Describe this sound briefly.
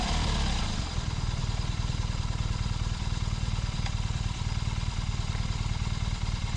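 BMW R nineT's air/oil-cooled boxer twin running at low speed, its pitch rising and falling.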